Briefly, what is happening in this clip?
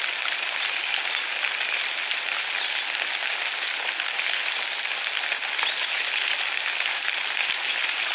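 Steady rain falling on wet fallen leaves: an even pattering hiss made of many small drop ticks.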